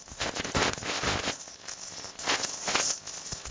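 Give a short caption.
Loud, irregular crackling and popping noise like heavy static, cutting out to silence for brief moments a few times.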